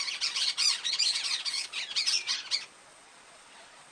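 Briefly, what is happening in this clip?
Cactus parakeets (caatinga parakeets) calling.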